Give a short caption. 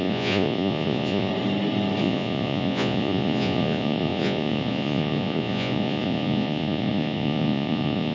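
Światowit M4 impeller washing machine washing a load, its Eda SED-110-4 capacitor-run motor running with a steady hum under the churning of water and laundry in the tub. A few short clicks come at scattered moments.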